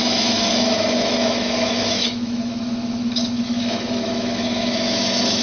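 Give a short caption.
Wood lathe running with a steady hum while a parting tool cuts into the spinning wooden top to part it off the stock, a high scraping hiss.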